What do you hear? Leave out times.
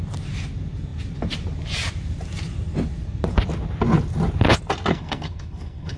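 Small clicks and knocks of a screw, washers and spacer against a mud flap as it is held to the fender liner and the screw hand-started.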